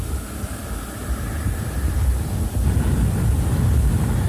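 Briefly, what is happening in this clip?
Vehicle engines with a low, wind-like rumble.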